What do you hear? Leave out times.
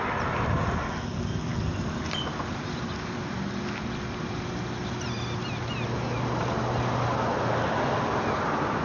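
Steady street traffic: cars passing with a low engine hum over a continuous wash of road noise.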